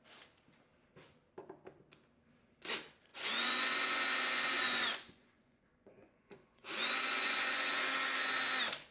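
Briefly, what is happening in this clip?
Power drill-driver spinning bolts out of the aluminium crankcase of a homemade five-cylinder radial engine.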